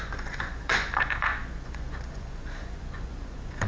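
A deck of tarot cards being shuffled by hand: a quick cluster of card clicks and snaps about a second in, then a single click near the end.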